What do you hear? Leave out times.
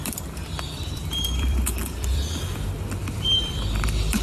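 Australian king parrot's beak pecking and cracking seeds at a seed bell.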